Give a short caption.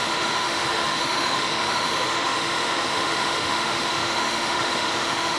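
Electric stand mixer running steadily, its whisk beating cake batter, with a constant motor hum carrying several steady tones.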